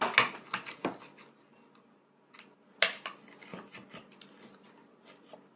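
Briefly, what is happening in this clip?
Children's training chopsticks clicking and scraping against a child's plate as a toddler picks up food.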